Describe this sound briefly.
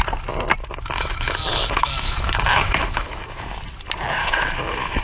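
Irregular clicks, knocks and scrapes of a camera on a flexible bendy-leg tripod being handled close to the microphone.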